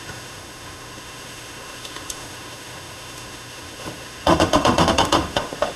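Onions and shredded carrots sautéing in oil with a faint sizzle. A little past halfway comes a rapid flurry of knocks and scrapes, several a second for about a second, as a silicone spatula stirs them against the nonstick pot.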